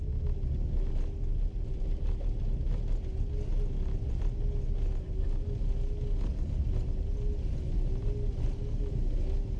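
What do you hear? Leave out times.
Cabin noise of a Boeing 767-300ER landing, heard at a window over the wing: a loud, steady rumble of engines and airflow.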